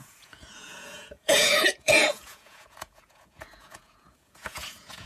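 A person coughing twice in quick succession, two short loud coughs about one and a half seconds in.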